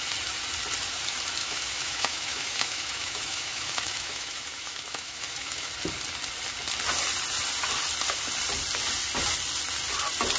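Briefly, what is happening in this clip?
Chicken fried rice sizzling in hot oil in a cast-iron skillet, with a steady high hiss.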